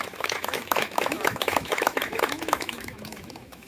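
A small crowd of onlookers applauding, a dense patter of hand claps that thins out near the end.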